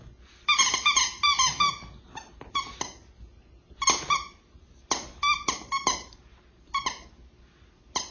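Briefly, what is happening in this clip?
Large plush squeaky dog toy squeaked over and over as a Shih Tzu bites and mouths it. The squeaks are short and come in irregular clusters.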